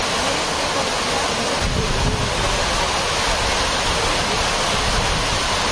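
Steady hiss of heavy rain falling on a corrugated metal shed roof, with a brief low rumble about two seconds in.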